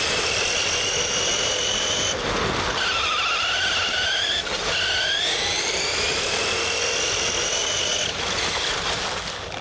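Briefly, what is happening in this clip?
Electric drive motor of an HSP Brontosaurus RC monster truck, heard from onboard, whining and rising and falling in pitch as the truck speeds up and slows while ploughing through deep wet snow, over a steady rush of noise.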